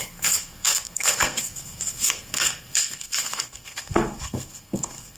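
A deck of tarot cards being shuffled by hand in an overhand shuffle: a run of quick papery swishes, several a second. In the last couple of seconds there are a few duller knocks as the deck is gathered and squared.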